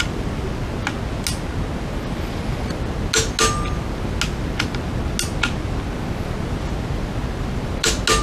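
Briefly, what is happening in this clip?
Click-type torque wrench breaking on the three cam gear bolts, one sharp double click per bolt.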